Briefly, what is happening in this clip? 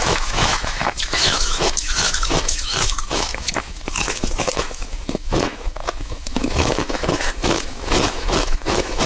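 Close-miked biting and chewing of carbonated ice sticks coated in green powder: a dense, loud run of crisp crunches and crackles.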